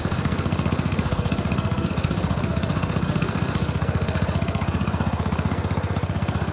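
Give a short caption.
Small engine of a ride-on garden-railway locomotive running steadily as it travels along the track, pushing snow with its front plow.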